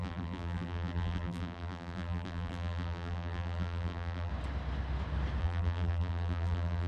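Diesel-electric freight locomotives running as the train starts to pull away, a steady low rumble that grows stronger about four seconds in.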